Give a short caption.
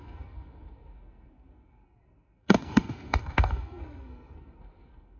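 Aerial firework shells bursting in volleys.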